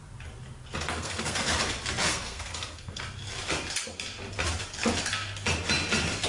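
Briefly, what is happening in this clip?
Drive chain and sprockets of a THM-125C automatic transaxle being worked out of the case: scattered metallic clinks and knocks.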